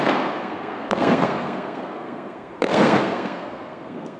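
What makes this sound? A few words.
fireworks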